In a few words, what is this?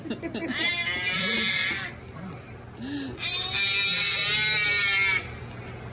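baby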